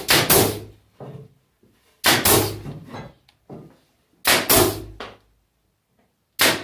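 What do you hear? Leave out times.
Nail gun firing nails into 3/4-inch MDF panels to tack a box joint together. Sharp shots come in four quick groups of two to four, each shot with a short ring.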